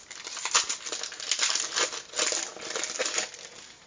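Foil wrapper of a Yu-Gi-Oh! booster pack crinkling as it is torn open and handled by hand: irregular crackling that dies down near the end.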